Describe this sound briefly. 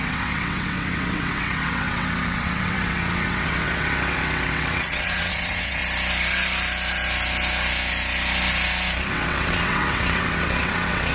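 Mechpro 7 hp single-cylinder petrol pressure washer running steadily just after starting.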